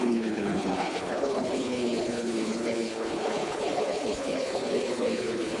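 Racing superbikes at full speed passing along the straight, each engine's high note dropping in pitch as it goes by: one about half a second in and another in the second half.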